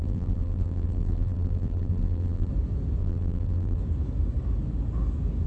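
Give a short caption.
Steady cabin rumble of an Airbus A321neo on approach, heard inside the cabin by the wing: Pratt & Whitney PW1100G engines and airflow.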